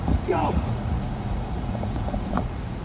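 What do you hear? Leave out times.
A diamond-faced Pure Spin wedge striking a golf ball on a full-swing flop shot.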